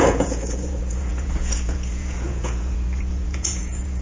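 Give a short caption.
Small clicks and scrapes of a knife blade trimming a thin wooden paint-stick piece by hand, over a steady hum.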